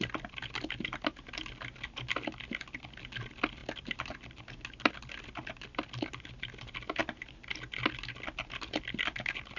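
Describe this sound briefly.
Typing on a mechanical keyboard with Outemu Silent Yellow Jade silent tactile switches, ABS Cherry-profile keycaps, an FR4 plate and an aluminum case.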